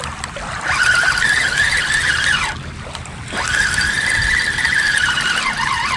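Spinning fishing reel being cranked to retrieve line, its rotor and gears whirring at a steady pitch in two stretches of a second or two. Each stretch drops in pitch as the cranking slows and stops.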